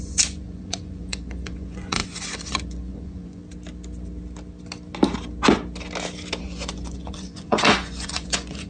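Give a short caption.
Plastic wrap and protective film being peeled and paper packaging rustled by hand, with several sharp clicks and knocks of nails and items on plastic and cardboard.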